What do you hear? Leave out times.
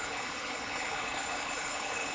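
Craft heat tool running steadily, its fan blowing a constant rush of hot air to dry paint.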